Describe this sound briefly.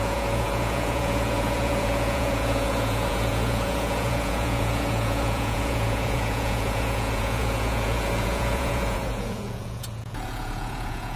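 Sonalika DI 750 tractor's diesel engine running steadily while pulling a trolley loaded with sand through soft sand.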